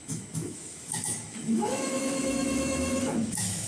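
Richpeace two-head automatic perforation sewing machine running: a few sharp mechanical clicks, then a steady motor whine that ramps up just under two seconds in, holds for about two seconds, and winds down.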